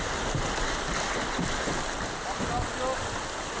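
River rapids rushing steadily over rocks right beside the canoe, a continuous hiss of whitewater, with a few soft low knocks.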